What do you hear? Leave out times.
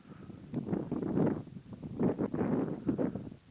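Strong, gusty wind buffeting the microphone on an exposed hilltop, a loud low rumble that surges and eases in gusts.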